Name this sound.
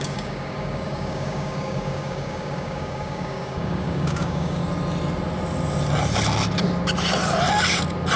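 surgical suction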